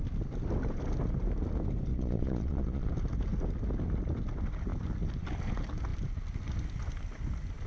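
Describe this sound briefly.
Downhill mountain bike rolling fast over loose rock and gravel, with wind buffeting the microphone and a run of clattering knocks as the bike rattles over the rough trail.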